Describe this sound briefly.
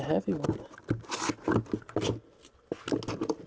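Cardboard boxes and a shipping case being handled: repeated knocks, scrapes and slides of cardboard as boxes are lifted out and a case is set down.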